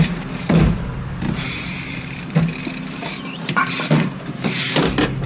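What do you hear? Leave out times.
Trials bike hopping and landing on wooden ramps and planks: a string of sharp knocks as the tyres and frame hit wood and pavement.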